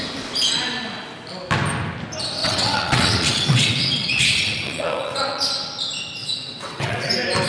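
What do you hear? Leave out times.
Basketball game on a hardwood gym court: the ball bouncing and players' shoes and bodies thudding on the floor, mixed with players shouting and calling out, all echoing in a large gymnasium.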